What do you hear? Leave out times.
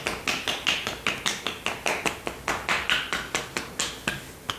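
Indian head massage tapping on the scalp.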